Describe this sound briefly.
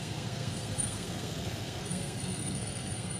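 Street traffic noise.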